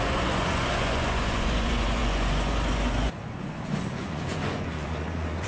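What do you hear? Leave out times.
Diesel engines of Isuzu and UD Quester container semi-trucks running at low revs as the trucks roll slowly past, with road noise.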